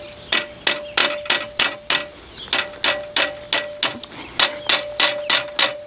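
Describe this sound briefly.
Rubber mallet tapping the rods of a paramotor cage into the outer hoop.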